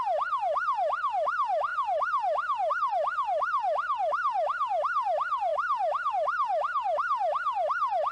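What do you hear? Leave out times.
Police siren in fast yelp mode.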